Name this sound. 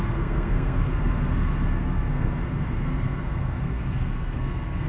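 car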